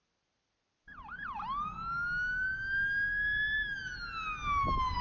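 Emergency vehicle siren starting about half a second in: two quick yelps, then one slow wail that rises and then falls, over a low rumble that grows louder near the end.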